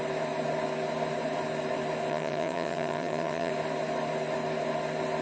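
Rivett 608 lathe running steadily: a constant electric-motor and drive hum with several fixed tones over a low noise.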